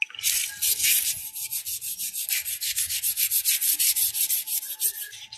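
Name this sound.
scouring pad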